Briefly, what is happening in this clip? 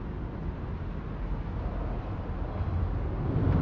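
A train crossing the railway viaduct overhead.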